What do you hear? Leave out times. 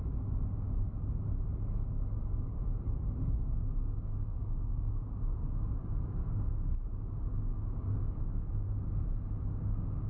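Car driving along a highway, heard from inside the cabin: a steady low drone of engine and tyre noise.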